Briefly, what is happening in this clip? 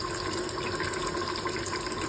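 Beef rendang with potatoes simmering in a covered wok: a steady bubbling of the sauce under the glass lid.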